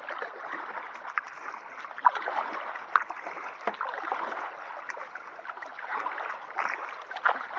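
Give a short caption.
Kayak paddle strokes in calm water.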